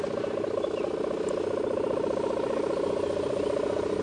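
Sendaren kite hummer, a taut plastic (mika) film strung on a bow on a flying kite, buzzing in the wind with the 'gerr' drone: a loud, steady buzz that pulses fast and evenly.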